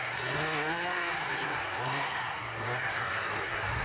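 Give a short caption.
Two-stroke clearing saws (brush cutters) clearing brush under a power line, their engines revving up and falling back over and over as they cut, with more than one saw running at once.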